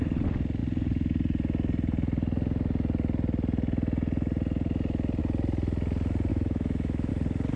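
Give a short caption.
Motorcycle engine running under way, its note rising and falling with the throttle a few times.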